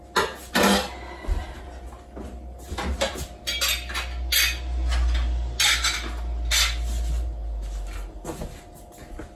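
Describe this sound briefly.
Dishes and kitchen utensils being handled at the counter and sink: a run of clinks, clatters and knocks.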